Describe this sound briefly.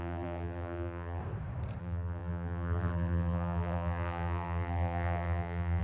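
Jet airliner passing.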